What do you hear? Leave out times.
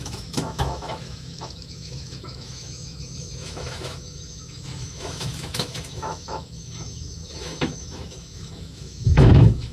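Scattered light clicks and knocks over a faint steady high-pitched whine.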